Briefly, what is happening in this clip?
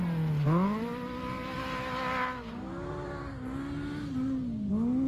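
Off-road vehicle engine revving up and down.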